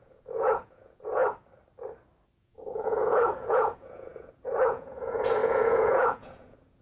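Pit bull barking: four short single barks about every second, then two longer, drawn-out barking calls. The sound cuts off abruptly near the end.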